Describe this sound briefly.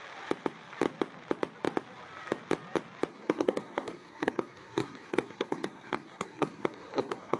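Aerial fireworks bursting overhead.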